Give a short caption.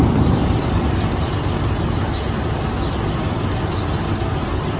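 Outdoor street background.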